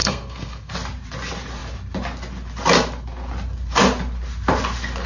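Handling noises as skincare products and their packaging are moved about: scattered light rustles and knocks, with sharper clacks about two and a half and about three and a half seconds in.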